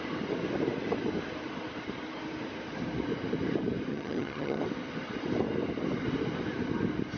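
Freight train ore wagons rolling past, their steel wheels giving a steady rumble and irregular clatter on the rails.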